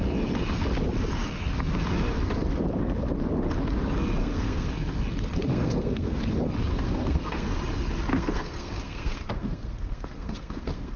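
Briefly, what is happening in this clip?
Wind buffeting a body-mounted action camera's microphone while riding a Kona Process 153 mountain bike down a trail, with the tyres rumbling over rough ground and the bike rattling and knocking over bumps.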